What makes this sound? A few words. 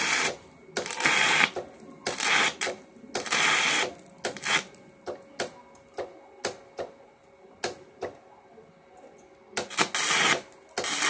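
welding arc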